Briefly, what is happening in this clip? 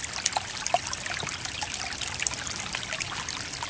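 Shallow forest creek trickling over small stones: a steady, even babble of water with many tiny splashes.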